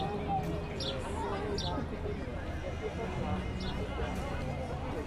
Torinranta, Oulu, Finland - Friday evening at the waterfront, Oulu
During warm summer evenings people like to gather around at the waterfront next to the market square of Oulu. Zoom H5, default X/Y module
Manner-Suomi, Suomi, 12 June 2020